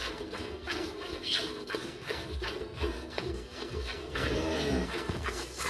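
Cow being milked by hand: jets of milk squirting into a steel bucket in an even rhythm, about two to three strokes a second. A short falling animal call sounds about four and a half seconds in.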